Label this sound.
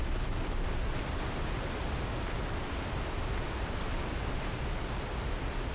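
wind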